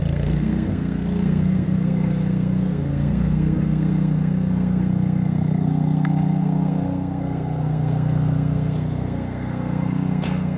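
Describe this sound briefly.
An engine running steadily, its pitch wavering a little now and then.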